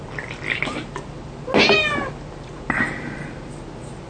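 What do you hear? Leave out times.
A domestic cat meowing.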